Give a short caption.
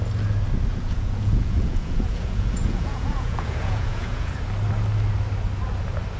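A Jeep Wrangler's engine running low and steady as it creeps over rocks, with wind on the microphone.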